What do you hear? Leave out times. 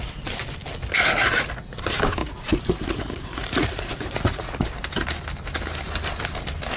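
Trading-card packs being torn open, with wrappers crinkling and cards being handled.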